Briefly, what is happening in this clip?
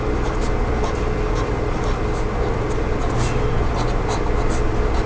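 Felt-tip pen writing on paper: faint, irregular scratchy strokes as the words are written out.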